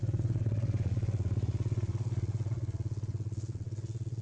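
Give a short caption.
An engine running steadily with a fast, even pulse.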